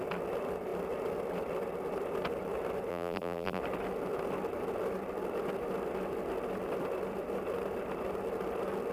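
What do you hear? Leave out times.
Steady loud wind and tyre rumble from a camera mounted on a road bike rolling along an asphalt path, with scattered small ticks and rattles.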